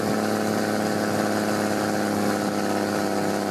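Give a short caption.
John Deere 6620 tractor's turbocharged six-cylinder diesel running through a straight-pipe exhaust, heard from inside the cab.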